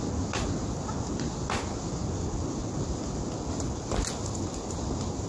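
A few faint, sharp scuffs and clicks of climbing shoes and hands on rock over a quiet background as a climber moves across the top of a boulder and climbs down off it. There are three short clicks in all, the second the loudest.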